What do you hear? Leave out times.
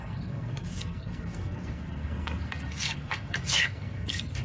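A small steel trowel scraping and smoothing mortar on an autoclaved aerated concrete block, in short irregular strokes, over a steady low hum.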